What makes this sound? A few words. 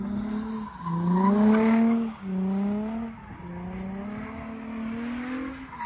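car engine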